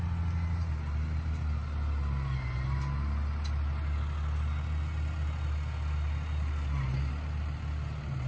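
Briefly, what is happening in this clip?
Diesel engines of New Holland farm tractors running steadily.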